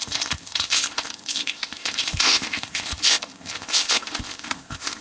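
Foil trading-card pack being torn open and crinkled by hand: a run of short crackling rips, loudest about two and a half, three and four seconds in.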